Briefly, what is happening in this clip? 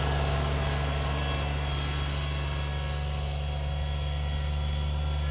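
Kubota BX25D compact tractor's three-cylinder diesel running at working speed, driving a front-mount snowblower that throws snow.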